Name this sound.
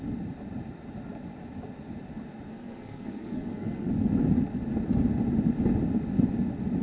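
background rumble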